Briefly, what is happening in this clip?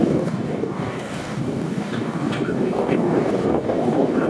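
Busy city street ambience: traffic running steadily, mixed with the voices of passers-by talking in the background and a few short knocks.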